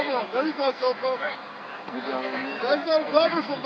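Several people talking and calling out at a distance, words unclear.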